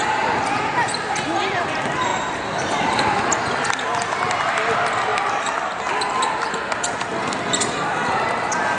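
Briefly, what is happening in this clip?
Basketball game in a large gym hall: a ball being dribbled and bounced on the hardwood court under a steady mix of players' and spectators' voices.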